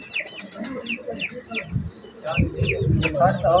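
Outdoor birdsong: many small birds chirping in quick, falling notes, several a second, with pigeons cooing low underneath.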